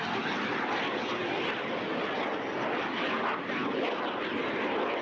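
Canadair CT-114 Tutor jets at takeoff power, their single turbojet engines making a loud, steady rush of jet noise as they roll and lift off the runway.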